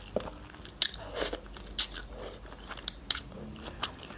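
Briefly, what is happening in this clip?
Close-miked eating sounds: forkfuls of instant noodles sucked in and chewed.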